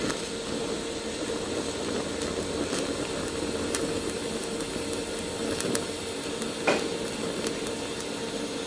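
TIG welding arc on thin sheet steel, from an XTM 201Di welder set to about 35 amps: a steady hiss with a constant hum under it and a few faint clicks.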